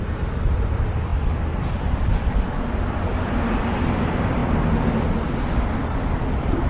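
Road traffic going by: a steady rumble, with a vehicle passing that swells about three and a half seconds in and then fades.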